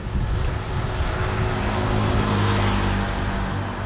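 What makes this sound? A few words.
road traffic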